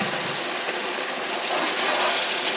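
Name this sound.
pouring water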